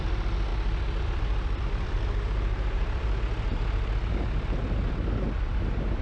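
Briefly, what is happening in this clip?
Several vintage farm tractor engines run as a line of John Deere and International Harvester tractors drives slowly past, making a deep, steady rumble.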